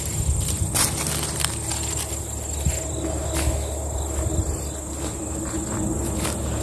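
Insects droning steadily at a high pitch, with a few brief clicks and rustles, about a second in, in the middle and near the end.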